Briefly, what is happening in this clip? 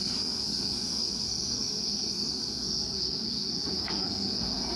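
Truck-mounted borewell drilling rig running steadily, with a continuous high buzz over the engine's low rumble.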